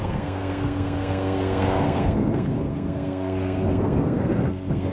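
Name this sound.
aircraft engine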